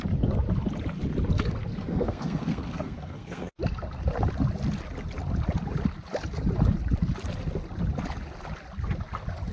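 Wind buffeting the microphone in gusts, with water lapping and slapping against a canoe hull on a choppy lake.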